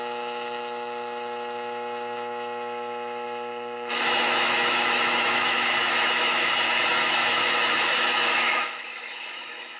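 A Zenith Trans-Oceanic H500 tube radio's speaker gives out a steady buzzing tone while being tuned. About four seconds in, louder static joins the tone, then falls back, and the sound cuts off suddenly near the end.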